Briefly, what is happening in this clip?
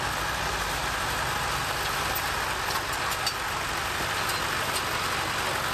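Fordson County crawler tractor's engine running steadily as the machine pushes soil with its dozer blade.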